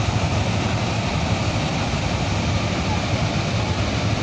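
Steady roar of a landslide, earth and debris pouring down a hillside.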